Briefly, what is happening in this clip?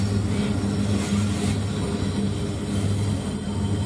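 Empty iron ore wagons rolling past on their bogies, steel wheels on the rails giving a low rumble that swells and fades unevenly.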